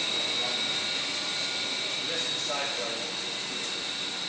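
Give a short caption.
Steady running noise of a biomass district-heating boiler plant room, with its pumps and boiler in operation and a constant high-pitched whine through it.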